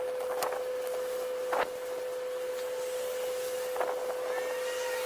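Scattered rustles and knocks of a tent being worked on by hand in snow, the sharpest about one and a half seconds in, over a steady hum. Faint gliding whistles come near the end.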